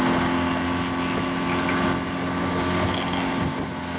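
Engine of a motor launch running steadily at cruising speed as it follows the rowing boats, a constant low hum over a rush of wind and water.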